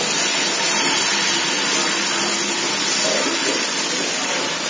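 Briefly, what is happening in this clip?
Egg omelette batter with chopped vegetables sizzling steadily as it is poured onto a hot oiled flat griddle (tawa) and spread out.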